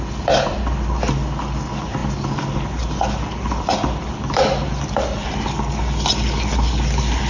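Metal spoon stirring a thick mix of melted dark chocolate, walnuts and almonds in a bowl, clinking sharply against the bowl's side every second or so at irregular intervals.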